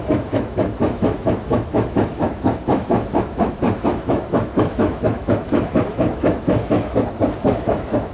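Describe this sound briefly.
JS class 2-8-2 steam locomotive chuffing steadily.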